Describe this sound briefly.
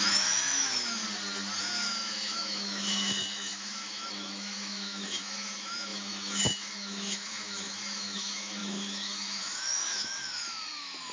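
A few knocks as a thick wooden block is set against the fence of an electric miter saw.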